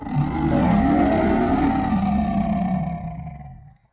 the sound of an animal growling